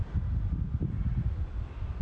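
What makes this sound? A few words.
wind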